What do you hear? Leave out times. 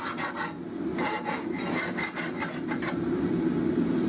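Hand file rasping back and forth across a forged steel hook.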